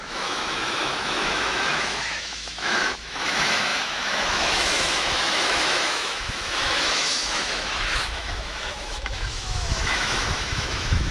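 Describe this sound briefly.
Skis sliding and carving on packed snow, a steady rushing hiss, with wind buffeting the camera's microphone.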